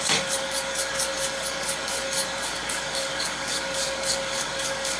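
A toothbrush scrubbing dust off graphics-card parts, a quick run of short scratchy bristle strokes, about four or five a second. A sharp click about a third of a second in is the loudest sound, and a faint steady hum runs underneath.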